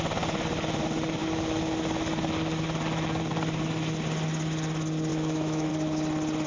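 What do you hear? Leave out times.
Piasecki X-49A compound helicopter (a modified SH-60F Seahawk with a ducted tail propeller) running, its rotor and engine noise carrying a steady low hum.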